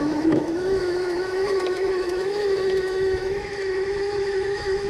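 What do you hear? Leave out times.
Electric minibike's 1000-watt, 36-volt motor and chain drive whining at a steady pitch while riding at about 13 mph.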